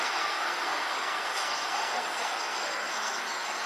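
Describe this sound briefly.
Diesel multiple units running on the line: a steady rumble and rail noise as a Class 150 Sprinter pulls away, rising again as another unit approaches.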